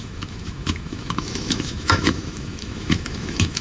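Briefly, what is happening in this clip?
A hand file (a rasp) rasping down the threaded screw post of a Dell'Orto SI carburettor's filter-lid seat, shortening it so the lid screw can clamp the lid tight against fuel leaks.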